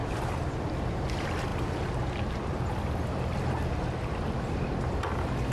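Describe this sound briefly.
Steady low drone of a large car carrier's engines as the ship slowly passes close by, with a few faint ticks over it.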